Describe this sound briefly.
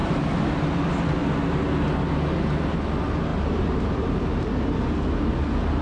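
Steady, loud machinery drone aboard the passenger ship KM Dobonsolo, a low hum of several steady tones that does not let up.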